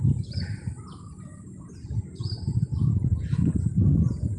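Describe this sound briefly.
Small birds chirping over and over in short high calls, with a few low dull thumps.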